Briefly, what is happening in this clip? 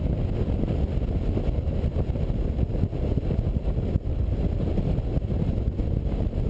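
Steady low rumble of a touring motorcycle cruising at road speed: wind buffeting the bike-mounted microphone over engine and tyre noise, with no change in pace.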